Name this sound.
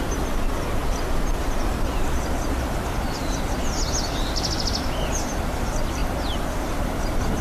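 birds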